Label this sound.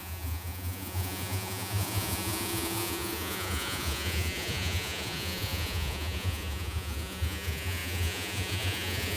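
road traffic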